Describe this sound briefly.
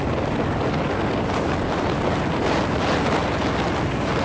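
Vehicle cruising at highway speed: a steady engine drone under heavy wind rush on the microphone.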